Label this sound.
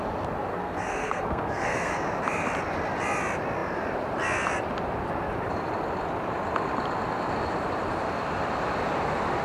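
bird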